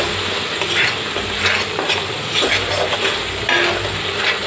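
A spatula stirs and scrapes ground spice paste around a karahi in hot oil, with repeated scrapes against the pan over a steady sizzle. This is the masala being sautéed.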